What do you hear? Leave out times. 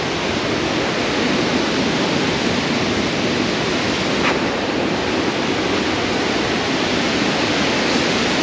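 Waterfall rushing.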